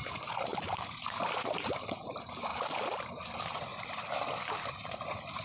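Water and mud sloshing and splashing as bullocks and a plough wade through a flooded paddy field being puddled, uneven rather than rhythmic.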